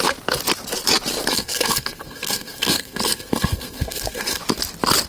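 Knife scraping the scales off a large fish on a wooden board: a quick, irregular run of short scrapes.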